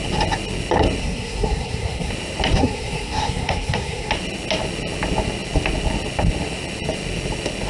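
Hands working a slab of clay on a wooden board: scattered light taps and knocks as palms and a wooden dowel press the clay flat against the wood, with a duller thump about six seconds in.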